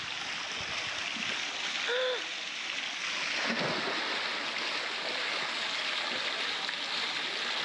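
A steady rush of running or spraying water, an even hiss that holds at the same level throughout.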